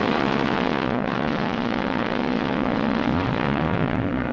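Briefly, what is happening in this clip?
Propeller-driven fighter engines running with a continuous drone on an old film soundtrack.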